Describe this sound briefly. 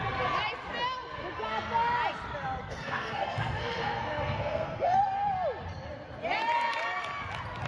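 Basketball bouncing on a hardwood gym floor during play, with short squeaks from sneakers and indistinct shouts from players and spectators, echoing in the gym.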